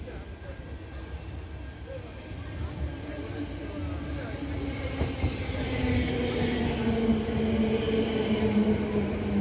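Melbourne Metro electric suburban train running into a station platform, growing steadily louder as it approaches. From about five and a half seconds in, a low motor whine drops in pitch as the train slows to stop, over the rumble of the wheels on the rails.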